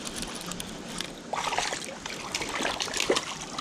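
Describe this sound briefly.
Baitcasting reel being cranked steadily, its gears giving a fast, even ticking as line is wound in on a hooked fish.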